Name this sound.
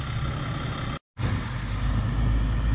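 vehicle engine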